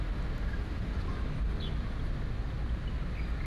Miaoli County Government, 苗栗市 - In the Plaza
bird sound, Traffic sound